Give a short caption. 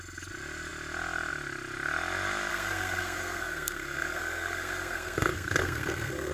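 Racing ATV engine at high revs, its pitch rising and falling as the rider gets on and off the throttle on the ice track.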